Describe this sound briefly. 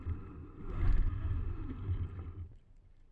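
Underwater water noise around a speargun-mounted camera as a freediver swims.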